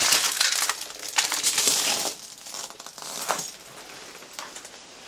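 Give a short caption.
Footsteps crunching over loose debris, with sharp cracks and clicks.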